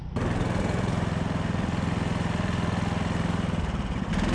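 A homemade snow vehicle's 20 hp engine running steadily while it is ridden, with wind noise over the microphone.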